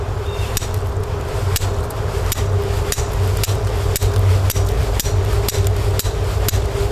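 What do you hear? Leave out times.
A rock struck again and again against the uncoated high-carbon steel spine of a Silky Gomboy 240 folding saw, used as a flint and steel to throw sparks into charred punk wood. The strikes are short, sharp and irregularly spaced.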